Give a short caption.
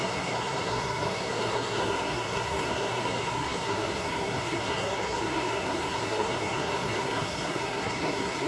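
Hair dryer running steadily, drying a wet chinchilla's fur: an even rush of air with a steady whine.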